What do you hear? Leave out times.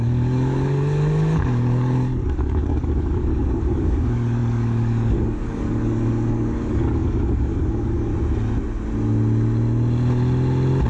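2014 Porsche Boxster S's 3.4-litre flat-six through its sports exhaust, heard right at the twin tailpipes while driving. The note rises in repeated pulls through the gears.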